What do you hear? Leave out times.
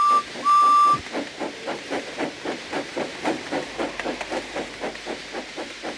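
Steam locomotive whistle and exhaust: two short toots.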